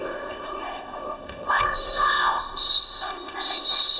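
Young footballers shouting on the pitch, a sharp thump a little under two seconds in, then a referee's whistle sounding, held as a long steady blast near the end to stop play.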